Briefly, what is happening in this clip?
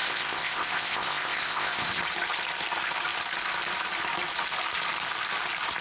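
Pond loaches deep-frying in very hot fat in a pan: a steady sizzle full of crackles and pops, as more fish are laid into the oil.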